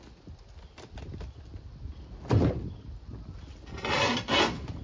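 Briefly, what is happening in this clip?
A boxed snowblower set down off a metal hand truck onto an asphalt driveway.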